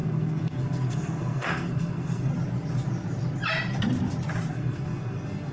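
A long-handled floor-cleaning tool knocking and scraping on a hard floor during sweeping: a sharp knock, a short squeak falling in pitch, then a dull thump, over a steady low hum.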